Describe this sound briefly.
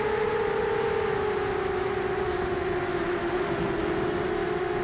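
Brushless motors and propellers of a 250-size quadcopter whining steadily in flight, picked up by its onboard camera.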